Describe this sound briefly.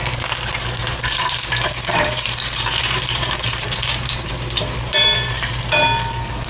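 Battered tilapia pieces deep-frying in hot oil in a cast-iron skillet: a steady, dense crackling sizzle.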